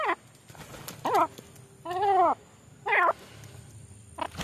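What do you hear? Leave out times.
Grey francolin calling.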